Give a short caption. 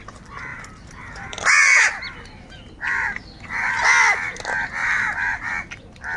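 A flock of house crows cawing, many short harsh caws overlapping one after another.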